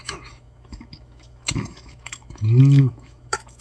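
Close-up chewing of a mouthful of curry rice, with scattered light clicks of a spoon against a steel bowl. About two and a half seconds in comes a short hummed "mmm", the loudest sound, rising and falling in pitch.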